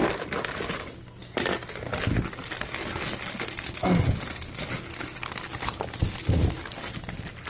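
Water-filled plastic fish-shipping bag crinkling and rustling as it is gripped and handled, with a sharp click just under one and a half seconds in and two dull low thumps about three and a half and six and a half seconds in.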